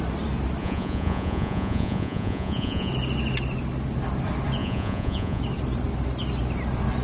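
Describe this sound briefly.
A flock of rose-ringed parakeets calling.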